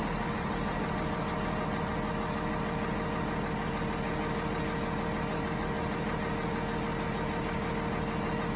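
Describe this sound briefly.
2004 International 5500i concrete mixer truck's diesel engine idling steadily.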